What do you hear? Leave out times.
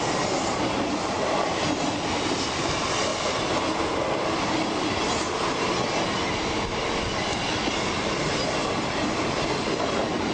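Passenger train passing close by: an electric locomotive hauling the Venice-Simplon Orient Express's vintage blue-and-cream sleeping cars.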